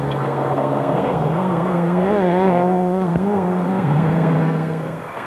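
A World Rally Car's turbocharged four-cylinder engine running hard at high revs, its note holding steady and wavering up and down with the throttle, easing off near the end.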